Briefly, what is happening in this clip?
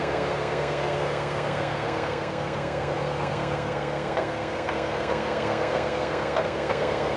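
Heavy diesel machinery running steadily: a Cat compact track loader driving a brush chipper, with a Cat excavator working alongside, makes a constant engine drone.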